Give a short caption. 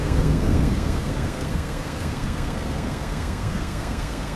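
Thunderstorm.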